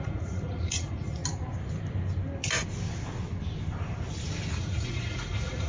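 A spoon and spice shaker clicking against a ceramic plate while raw chicken wings are mixed in marinade and seasoned. There are a few sharp clicks, the loudest a quick double click about two and a half seconds in, over a low steady hum.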